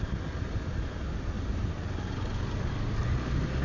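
Motorcycle engine running steadily at low speed as the bike rolls over a rough, muddy dirt road.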